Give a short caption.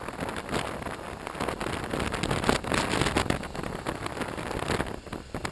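Wind buffeting the microphone of a helmet-mounted camera on a BMW R1200RT motorcycle riding at speed, in uneven gusty rushes, with the bike's running noise mixed in underneath.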